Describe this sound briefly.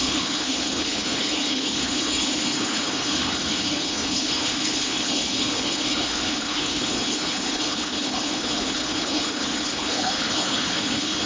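A steady background hum under an even hiss, unchanging throughout, with no clear action sound.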